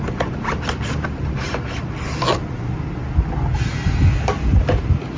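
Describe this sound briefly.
Plastic packaging of a soldering iron being opened and handled: rubbing, scraping and scattered clicks of the clear plastic case.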